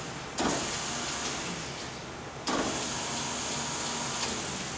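GMP SG-1000/400 hydraulic surface grinder running, its hydraulic pump and wheel spindle giving a steady hum. A sudden surge of hissing machine noise comes about half a second in and again near three seconds, each fading over about a second.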